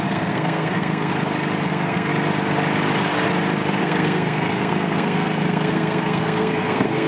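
Small vehicle engine running steadily, heard from on board while riding, with a constant drone and hum.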